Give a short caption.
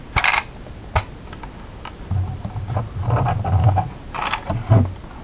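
Hands handling and turning a Micro Galaxy Squadron Inquisitor Transport Scythe plastic toy spaceship, making scattered clicks, taps and rubbing.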